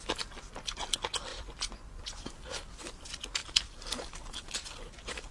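Close-miked eating: chewing with many quick, irregular crisp clicks and cracks as crayfish are broken apart and eaten.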